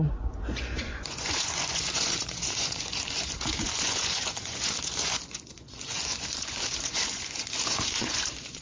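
Hands in thin plastic gloves mixing noodles in a plastic takeout tray: steady crinkling and rustling of plastic, with a short pause about five and a half seconds in.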